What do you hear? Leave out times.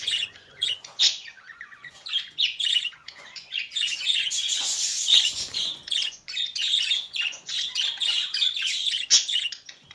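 Budgerigars chattering: a fast, nearly unbroken stream of high chirps and squeaky warbles, with a few short pauses.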